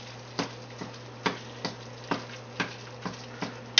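A plastic spoon stirring ground beef in a stainless steel pot, its strokes knocking and scraping on the metal about twice a second, over the faint sizzle of the meat frying. A steady low hum runs underneath.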